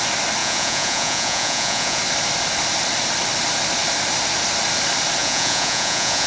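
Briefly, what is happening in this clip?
Steady, even rushing noise with no clear engine note.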